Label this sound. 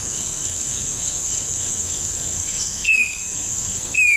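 insects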